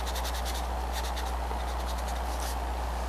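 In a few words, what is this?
colored pencil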